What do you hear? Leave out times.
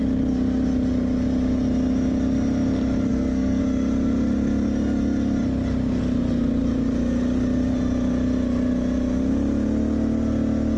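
Quad (ATV) engine running under way at a steady pitch.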